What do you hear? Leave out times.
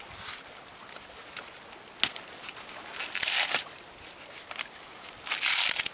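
Coconut husk being levered off on a sharpened stake.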